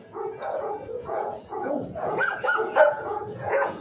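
Several kennelled shelter dogs barking and yipping in quick, overlapping bursts. The din peaks around two and a half seconds in.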